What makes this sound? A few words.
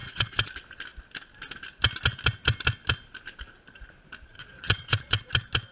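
paintball marker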